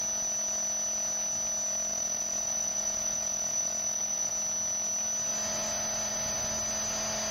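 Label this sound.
RC helicopter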